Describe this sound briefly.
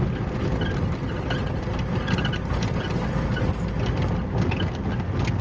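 Car driving on a loose gravel road, heard from inside the cabin: a steady rumble of tyres on gravel and engine, with occasional sharp clicks.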